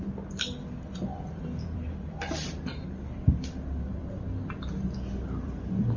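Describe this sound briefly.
Close eating sounds: wet mouth clicks and smacks while chewing satay, with a wooden skewer scraping through thick sauce on paper wrapping.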